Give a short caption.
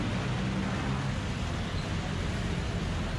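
Steady city street traffic: a continuous mix of vehicle engines and road noise with a low engine hum.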